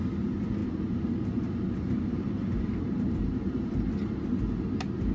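A steady low rumble from a boondi frying station: a large iron kadhai of hot oil over its stove fire. Near the end, a metal slotted skimmer clinks sharply against the pan three times.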